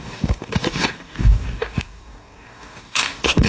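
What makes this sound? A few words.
slime tapping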